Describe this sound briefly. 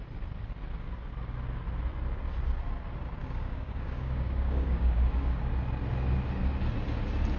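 Steady low rumble of road traffic.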